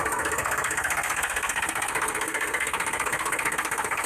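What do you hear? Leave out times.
An engine running.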